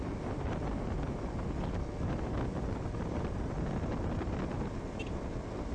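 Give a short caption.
Wind buffeting the microphone over the running engine of a Yamaha F1ZR two-stroke motorcycle being ridden on the road.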